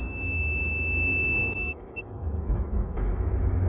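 Luminous home inverter's low-battery alarm: a steady high-pitched whistle that cuts off suddenly about two seconds in as the inverter shuts down on a run-down battery, followed by one short chirp. A low hum runs underneath.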